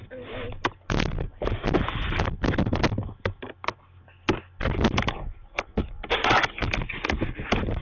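Rustling and a rapid, irregular run of knocks and clicks from handling right at the webcam's microphone.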